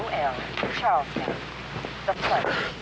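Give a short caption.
Many people's voices overlapping in a hubbub of chatter and laughter, with a few sharp clicks or knocks scattered through it.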